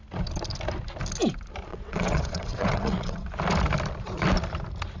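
Bottles clinking and rattling in stacked plastic beer crates as the crates are picked up and hoisted, an irregular clatter of glass knocks.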